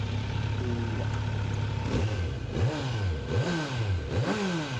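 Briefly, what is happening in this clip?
Kawasaki Z900's inline-four engine on its stock exhaust, running at low, fairly steady revs while the bike is ridden slowly.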